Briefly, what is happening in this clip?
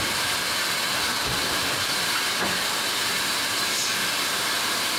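Top-load washing machine filling, water rushing into the drum as a steady hiss, with a few light plastic knocks and clicks.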